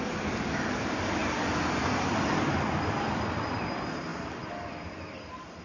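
Outdoor street noise: a steady rushing that swells toward the middle and then fades away near the end.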